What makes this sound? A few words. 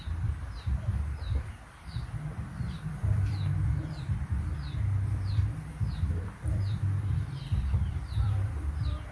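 bird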